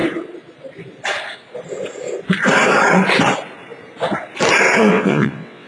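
A person coughing close to the microphone, two loud fits about a second each, near the middle and about two-thirds through, with smaller throat sounds around them.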